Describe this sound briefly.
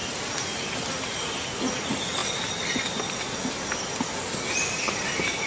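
Tropical rainforest ambience: birds giving short chirping calls over a steady high insect drone.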